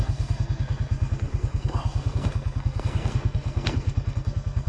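Honda ATV's single-cylinder engine idling steadily in a fast, even chug of about thirteen beats a second. A sharp click comes just before four seconds in.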